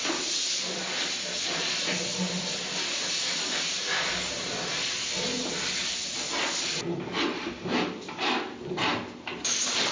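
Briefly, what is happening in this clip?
MIG welder arc crackling and hissing as a steel patch strip is welded onto an auger tube. It runs steadily for most of the time.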